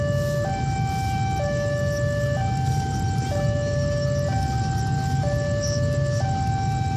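Level-crossing warning alarm sounding, alternating between two tones and switching pitch about once a second, over a low steady rumble as a train approaches.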